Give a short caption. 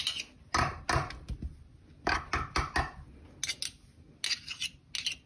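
Metal measuring spoon scraping and clinking against a mustard container and the rim of a small food processor bowl.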